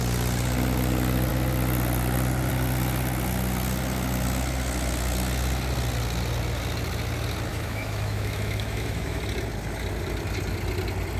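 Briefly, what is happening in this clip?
Diesel engines of farm tractors and a backhoe loader running at work.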